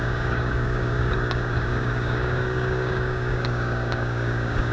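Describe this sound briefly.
Small outboard motor running steadily at cruising speed, pushing an inflatable boat upriver.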